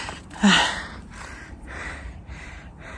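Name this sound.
breathing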